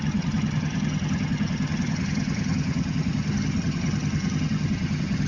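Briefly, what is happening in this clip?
Kawasaki ATV engine idling steadily while standing still, an even low pulsing putter with no revving.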